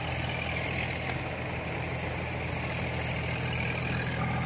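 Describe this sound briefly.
Engine of a rice-hauling cart idling steadily with a low, even hum.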